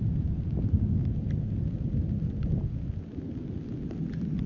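Thunder rumbling low and continuously, with scattered raindrops ticking.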